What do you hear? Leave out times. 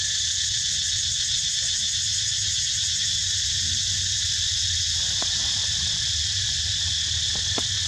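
A loud, steady, high-pitched insect chorus shrilling on without a break.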